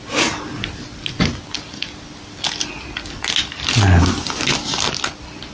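Plastic sheeting crinkling and scattered light clicks as a motorcycle gearbox shaft with its gears is handled and turned on it, loudest about four seconds in.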